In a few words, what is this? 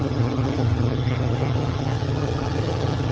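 diesel truck engine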